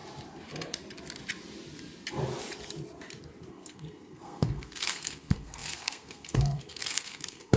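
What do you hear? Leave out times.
Plastic 3x3 Rubik's cube being turned by hand, layer after layer: a fast, irregular run of clicks and clacks.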